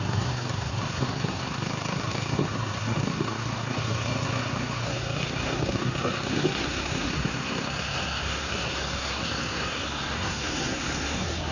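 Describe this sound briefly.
Motorcycle engine of a sidecar tricycle running steadily while under way, heard from inside the sidecar cab.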